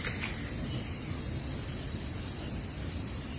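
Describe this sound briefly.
Steady high-pitched chorus of insects buzzing in swamp grass, over a faint low rumble.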